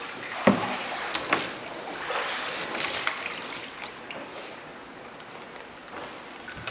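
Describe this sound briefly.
Water in a church baptismal tank sloshing and dripping as people wade through it and climb out over the rim.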